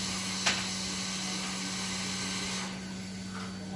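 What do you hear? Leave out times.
Hot-air rework gun blowing a steady hiss over the circuit board while a MOSFET is reflowed into place, with a steady low hum underneath.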